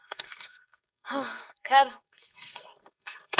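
Two short vocal sounds from a person, about half a second apart, too brief for words. Faint rustling of handled paper and a click come before them.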